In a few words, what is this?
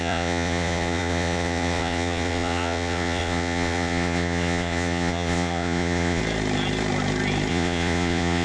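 motorcycle engine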